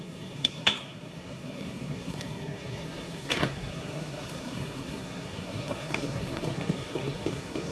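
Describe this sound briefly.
Wooden rolling pin rolling out a stuffed aloo paratha on a floured countertop.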